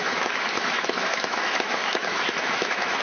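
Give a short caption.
Theatre audience applauding, many hands clapping together in a dense, even patter.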